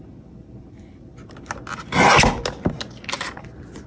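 A Fiskars paper trimmer's cutting arm brought down through a card: about halfway in, a slicing sound swells for half a second and ends in a sharp snap, followed by a few light clicks and paper rustles.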